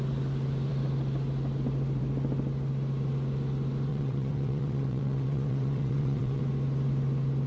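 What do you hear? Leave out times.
Light helicopter in steady flight heard from inside the cockpit: a loud, unchanging drone of engine and rotor with a strong low hum.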